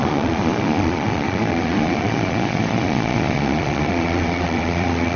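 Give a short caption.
Steady, unbroken drone of factory machinery: a dense low rumble with a constant high whine over it.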